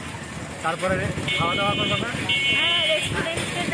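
Two short, high, steady vehicle-horn beeps about a second apart, heard over people talking and street noise.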